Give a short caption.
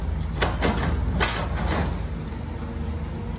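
Heavy-equipment diesel engine running steadily.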